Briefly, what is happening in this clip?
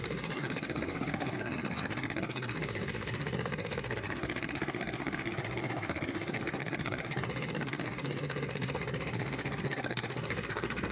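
Antique John Deere two-cylinder tractor engine running steadily under load as the tractor pulls a weight-transfer sled at a slow crawl.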